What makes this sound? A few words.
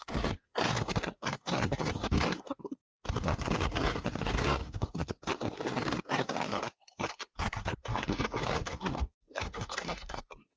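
audio noise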